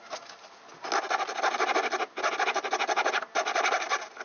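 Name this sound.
coping saw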